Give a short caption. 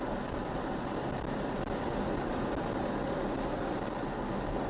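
Steady road and engine noise of a vehicle driving on a gravel road, heard from inside the cabin.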